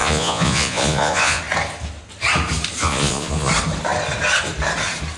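Boston terrier making excited vocal sounds while spinning in circles, in two stretches of about three seconds each with a short break near the middle.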